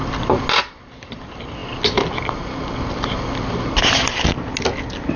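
Scattered light clicks, taps and scraping from handling an Apple Magic Mouse and its AA batteries while the old cells are worked out of the battery compartment. One sharp click comes just under half a second in, and a short burst of rattling and scraping follows later.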